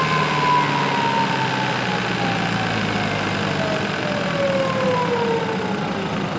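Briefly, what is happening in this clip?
BMW four-cylinder turbocharged petrol engine running on a test bench.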